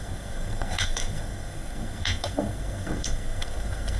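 Sharp, separate clicks, about six of them, roughly in pairs: the rotary encoder knob of a ZK-4KX buck-boost power supply module being turned through its detents to lower the current setting.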